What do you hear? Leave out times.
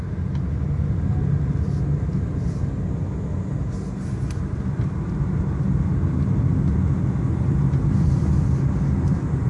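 Car driving along a road, heard from inside the cabin: a steady low rumble of engine and tyre noise.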